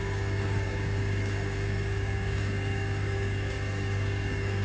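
Steady low electrical hum, with no other sound over it.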